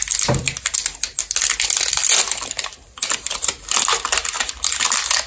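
A Pokémon card blister pack, a plastic shell on a cardboard backing, crinkling and tearing as it is pulled open by hand. It makes an uneven run of sharp crackles and rips, louder a little over two seconds in and again around four to five seconds.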